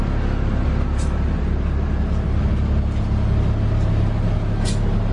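Converted school bus's engine idling, a steady loud low rumble. A couple of light clicks sound over it, near a second in and again near the end.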